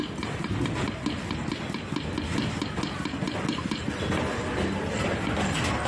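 Long kitchen knife slicing a red onion on a wooden board: quick, even knocks of the blade against the wood, about four or five a second. In the last couple of seconds the strokes blur into a rougher, louder scraping noise.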